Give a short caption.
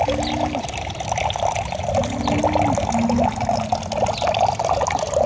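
Alpaca chewing a single strand of hay right at the microphone: a steady run of rapid, fine crunching from its jaw working the stem.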